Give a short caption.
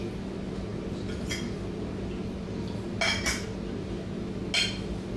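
A metal fork clinking against a plate while cutting into food.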